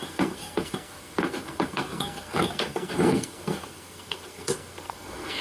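Scattered light clicks and knocks, irregular and a fraction of a second apart, of a plug and its lead being handled and plugged in to power a breadboard circuit, with one sharper click about three-quarters of the way through.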